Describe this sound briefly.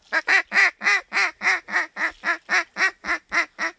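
Duck call sounding a long hail-style run of quacks.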